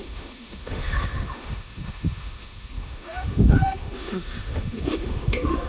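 Steaks and hot dogs sizzling on a steel mesh grill grate over hot coals, a steady hiss, with people talking in the background, loudest about three and a half seconds in.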